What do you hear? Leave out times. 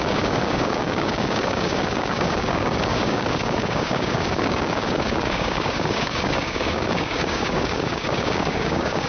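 Steady rush of wind buffeting the microphone, mixed with the road noise of a vehicle driving along.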